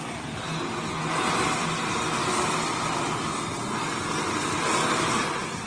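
Handheld butane kitchen blowtorch burning with a steady jet-flame hiss as it flames food and lights candles.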